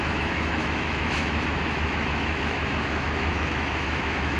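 Tractor engine running steadily with a low drone as it tows a house on a trailer.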